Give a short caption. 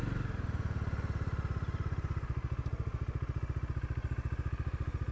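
Motorcycle engine heard from the rider's seat, running steadily.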